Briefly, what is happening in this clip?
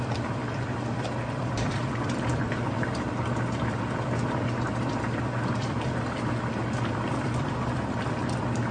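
Gochujang braised chicken stew (dakbokkeumtang) boiling in a frying pan, a steady bubbling over a constant low hum, with scattered light taps of a knife on a cutting board.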